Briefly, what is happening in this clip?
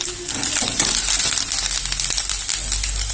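Fried rice sizzling in a hot metal wok while a metal spatula scrapes and scoops it out, with many small clicks of metal against the pan.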